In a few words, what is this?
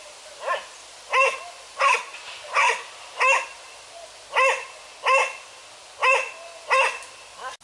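dog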